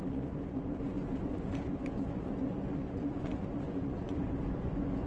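Scania 113 truck's six-cylinder diesel engine running steadily on the road, a constant drone with rumbling road noise, heard from inside the cab.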